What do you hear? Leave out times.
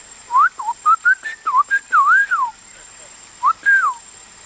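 Someone whistling: short phrases of clear notes that swoop up and down, repeated again and again with pauses between them.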